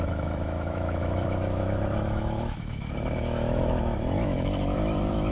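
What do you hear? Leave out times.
Small petrol engine of a motorized bicycle running under way, its pitch rising and falling again and again as the throttle is opened and eased off, with a few short drops in revs.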